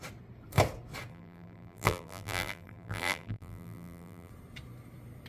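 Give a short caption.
A wooden spoon knocks and scrapes against a stainless steel bowl as zucchini slices are tossed.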